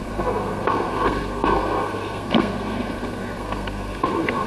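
Tennis rally: four sharp pops of the ball off the racket strings, about a second apart, with a longer gap before the last one, over a low hum of indoor crowd noise.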